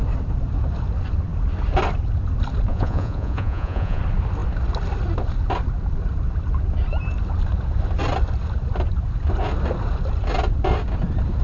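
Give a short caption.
Wind rumbling on the microphone aboard a sailboat under way, with water splashing against the hull in scattered short slaps.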